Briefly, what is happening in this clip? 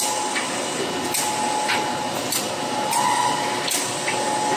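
Broom handle production line running: the chain conveyor and its machinery hum steadily while wooden sticks give frequent sharp clicks and knocks, with a faint tone pulsing on and off at a regular pace.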